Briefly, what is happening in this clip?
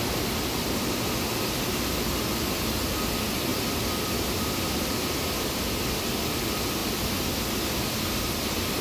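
Steady noise of a New York subway platform with an R142-type train standing at it, doors open: a constant wash of ventilation and equipment hum with a faint steady tone, and no distinct clanks or chimes.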